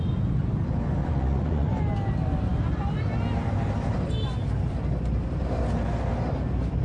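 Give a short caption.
Motor scooter engines idling close by with a steady low rumble, while people talk nearby.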